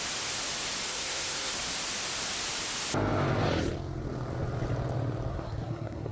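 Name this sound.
static noise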